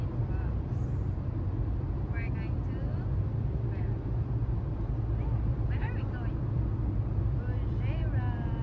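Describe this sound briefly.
Steady low road and engine rumble inside a car's cabin at highway speed, with voices talking now and then over it.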